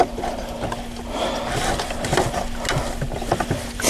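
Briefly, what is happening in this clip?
Small clicks and light rubbing as a plastic terminal knob on an electric fence energizer is turned and tightened down over a wire lead by hand.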